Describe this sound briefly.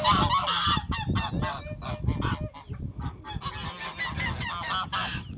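Domestic goose honking over and over amid a flock of farmyard poultry, with a low rumble underneath.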